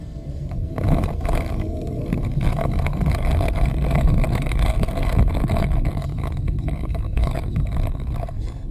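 Car driving, engine and road rumble heard from inside the cabin. It swells louder about half a second in and eases near the end.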